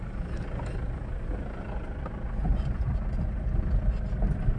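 Mahindra Bolero driving on a rough dirt road, heard from inside the cabin: a steady low engine and road rumble with a few knocks, getting louder in the second half.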